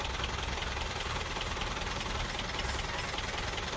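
Belarus 510 tractor's four-cylinder diesel engine running steadily, a loud, even low-pitched beat.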